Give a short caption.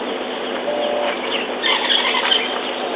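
Outdoor bush ambience dominated by a dense, steady buzz of insects.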